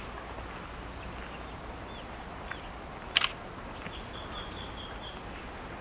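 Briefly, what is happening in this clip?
Eurasian wrynecks singing back and forth: short runs of evenly repeated notes.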